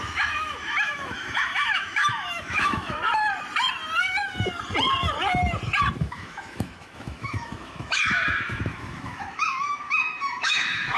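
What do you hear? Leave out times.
Dogs howling and yipping: a run of short, high calls that rise and fall in pitch, one after another.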